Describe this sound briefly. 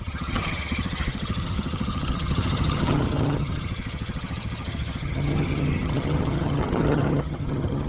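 KTM enduro motorcycle engine running under way across grass, heard from the rider's helmet camera, swelling and easing with the throttle.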